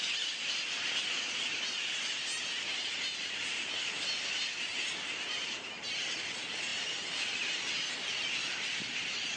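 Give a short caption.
A flock of feral conures (San Francisco's wild parrots) screeching together in the trees: a dense, continuous chorus of harsh, overlapping squawks with no break.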